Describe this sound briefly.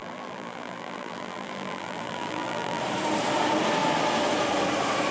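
Class 66 diesel-electric freight locomotive, its two-stroke EMD diesel engine running under load, approaches and passes at the head of a freight train.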